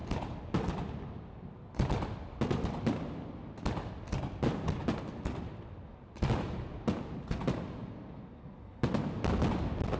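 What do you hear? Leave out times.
Fireworks display: aerial shells firing and bursting in a fast, unbroken string of sharp bangs, with crackle and hiss filling the gaps between reports.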